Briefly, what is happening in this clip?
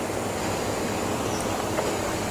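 Close-miked mouth sounds of a person eating rice and mutton curry by hand: chewing with a few sharp wet clicks over a steady background hiss.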